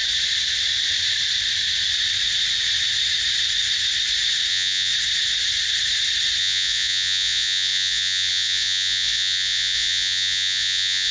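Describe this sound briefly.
A steady, high-pitched chorus of forest insects drones without a break.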